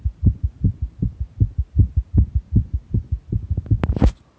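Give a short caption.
Fast human heartbeat.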